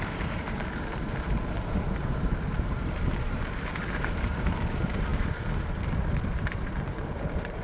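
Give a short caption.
Wind buffeting the microphone of a moving camera, a steady low rumbling noise with scattered small clicks and ticks from the road.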